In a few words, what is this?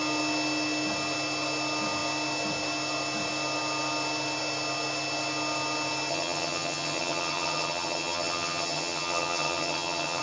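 spindle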